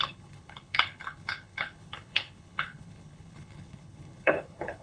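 Wooden spoon knocking and scraping against a small ceramic spice bowl, about nine faint, quick taps, knocking garam masala out into the mixing bowl. Near the end come a few more light clinks as the bowls are handled.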